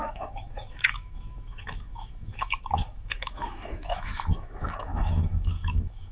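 Bubble gum (Big League Chew) being chewed: irregular wet smacks and clicks of the mouth working the gum.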